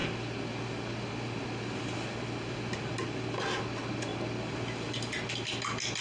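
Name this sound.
whisk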